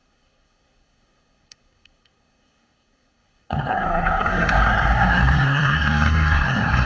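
Electric motor and propeller of a ParkZone J-3 Cub model plane, heard right beside it: silent at first, then starting abruptly a little past halfway and running loudly with a whine, its pitch shifting slightly with throttle.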